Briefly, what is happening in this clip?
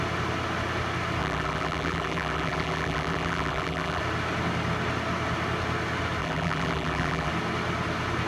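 Steady motor whir and hum of a film projector running.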